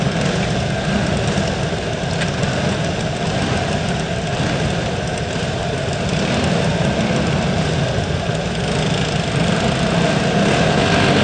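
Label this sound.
kart engine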